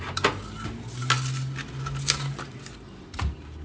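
Kitchen handling sounds: four short, sharp taps about a second apart as raw canned cinnamon-roll dough is set down on a pizza stone and the packaging is handled.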